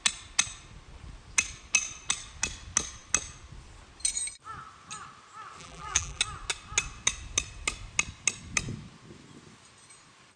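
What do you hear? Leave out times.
Metal tent stakes being hammered into the ground.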